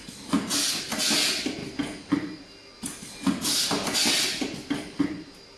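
Automatic optical fiber jacket stripping machine running two stripping cycles about three seconds apart. Each cycle is a series of sharp mechanical clacks with a burst of hiss in the middle.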